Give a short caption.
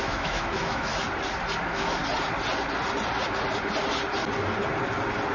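Flat paintbrush swept back and forth over a stretched canvas, spreading wet white acrylic.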